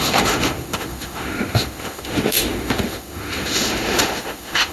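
Handling of a cardboard box and its paper packing: a string of short crinkles and rustles with a few light knocks. The sharpest, loudest crackle comes about two and a half seconds in.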